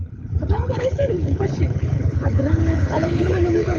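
Indistinct high-pitched voices talking, over a steady low rumble.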